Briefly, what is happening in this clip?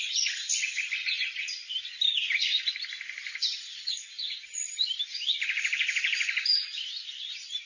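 Songbirds singing together, a dense chorus of chirps, rapid trills and whistles at several pitches.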